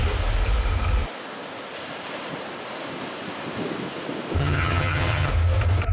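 Wind buffeting a board-mounted action camera's microphone, mixed with the rush of sea water past a kite foilboard. The low buffeting drops away about a second in and comes back near the end, leaving a steady hiss in between.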